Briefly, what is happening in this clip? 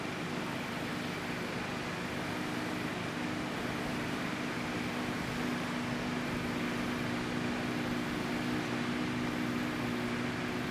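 Boat engine running steadily on the lake: a low, even drone over outdoor background noise.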